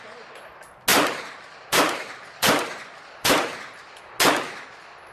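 CZ Scorpion Evo 3 9mm carbine fired semi-automatically: five single shots at a steady pace, roughly three-quarters of a second apart, each sharp crack followed by a short echo. The tail of one more shot is heard at the very start.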